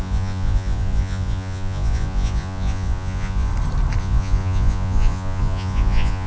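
Red fox chewing food, many small scattered clicks and crunches, over a steady low rumble and a thin steady high tone.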